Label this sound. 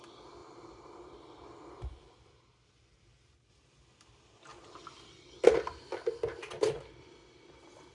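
iron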